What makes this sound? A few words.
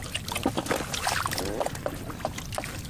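water splashing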